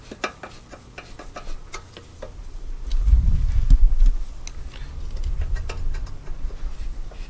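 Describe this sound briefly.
Small clicks and taps of a turn-signal lens and its metal trim ring being handled and seated in a chrome bumper, its screws threaded in by hand.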